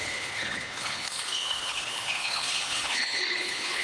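Table tennis balls clicking off tables and bats in a large hall, rallies at several tables overlapping into an irregular patter, with short high tones over it.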